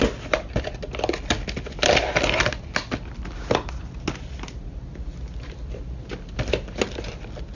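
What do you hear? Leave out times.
Handling noise from a plastic clamshell VHS case and the cassette inside it: irregular clicks, taps and rubbing as the case is opened and the tape is taken out and turned over.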